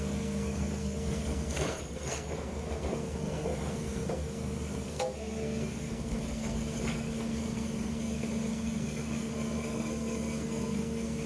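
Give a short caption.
Long-reach excavator's diesel engine running steadily under load, heard from inside the cab.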